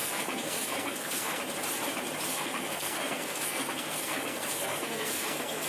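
Old Hashimoto sheetfed offset printing press running, a steady, loud mechanical clatter with a repeating rhythm.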